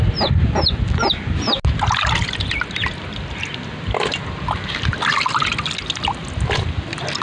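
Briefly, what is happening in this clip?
Small fish being washed by hand in a clay pot of water.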